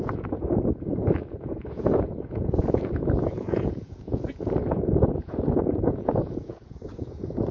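Wind buffeting the microphone in uneven gusts, mixed with irregular crunches of steps on gravel.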